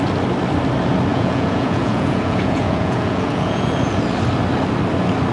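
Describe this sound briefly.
Steady rumbling background noise of a restaurant dining room, even throughout with no clear rhythm.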